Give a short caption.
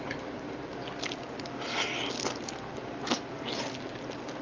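Close-miked eating: biting and chewing tender chicken drumstick meat soaked in spicy broth, with scattered wet mouth sounds and small clicks.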